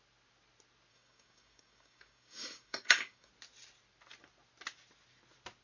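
Sheet of paper rustling and handling clicks as it is picked up and raised. The loudest rustle and clicks come about three seconds in, with scattered light clicks before and after.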